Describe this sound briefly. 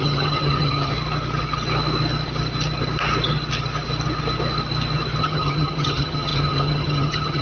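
Metal spoon clinking and scraping against a ceramic bowl while scooping rice.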